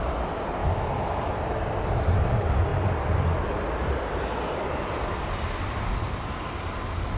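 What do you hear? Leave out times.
Embraer EMB-314 Super Tucano's single Pratt & Whitney PT6A turboprop running steadily at taxi power, a distant hiss and drone. Gusty wind rumbles on the microphone.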